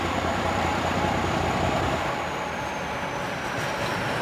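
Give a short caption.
Two coupled class 751 diesel locomotives, both running without exhaust silencers, with their engines working.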